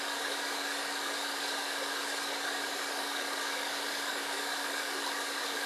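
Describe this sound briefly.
Turbo 1500 corded hair dryer running steadily on its high heat setting: an even rush of air with a constant hum underneath.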